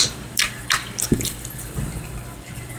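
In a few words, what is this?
slime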